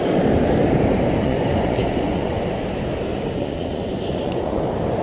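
Steady low rumble of wind buffeting the microphone over breaking surf, with a couple of faint ticks about two seconds in and again after four seconds.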